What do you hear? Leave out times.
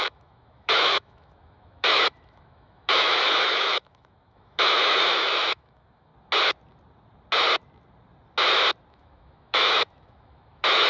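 Handheld scanner tuned to FM on the 27 MHz CB band, its squelch opening and closing as it steps through the channels.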